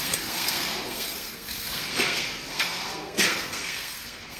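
Steel ring spanner and hex key clinking against a rocker arm's locknut and adjusting screw as they are fitted on for a valve lash adjustment: three sharp metallic clicks about half a second apart, over steady background noise.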